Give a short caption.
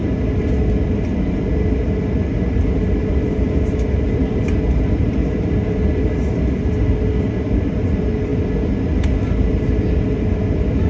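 Steady low vehicle rumble with a constant mid-pitched hum running through it and a few faint clicks.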